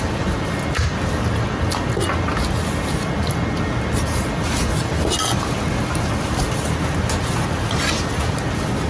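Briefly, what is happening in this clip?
Chinese cleaver cutting raw chicken thigh on a plastic chopping board: about ten irregular knocks of the blade meeting the board.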